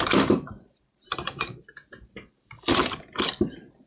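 Sharp clicks and clacks of pliers worked against a reciprocating saw's blade clamp. There is a loud pair at the start, a fainter scatter in the middle and another loud pair about three seconds in.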